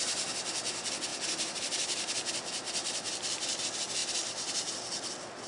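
White washed sand poured from a plastic cup into a tall tube of water: a fine, dense hiss of grains hitting the water, fading gradually toward the end.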